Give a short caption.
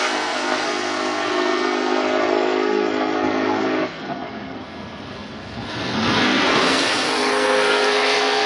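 Turbocharged Ford Barra straight-six in a drag-racing Falcon, revved again and again with its pitch climbing and falling. It drops away briefly.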